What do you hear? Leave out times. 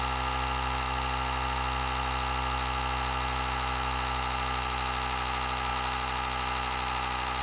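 Battery-powered VARO tyre inflator's small compressor running steadily as it pumps up a bicycle tyre.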